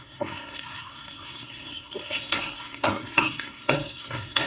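Washed rice grains frying in oil in a pot, sizzling, while a wooden spoon stirs them, with repeated scrapes and knocks of the spoon against the pot that grow more frequent in the second half. This is the rice being toasted in oil before the water goes in.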